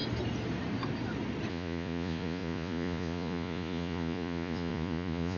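Steady low rumble of city street traffic, even in level throughout.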